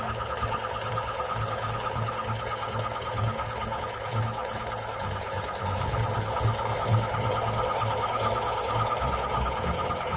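A toy RC truck's miniature mock engine running: a small electric motor spinning the blower fan and working the plastic pistons. It makes a steady whirring clatter, with a constant high whine over an uneven low rattle.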